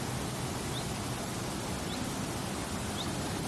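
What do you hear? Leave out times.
Steady rush of shallow river water with faint short high chirps now and then.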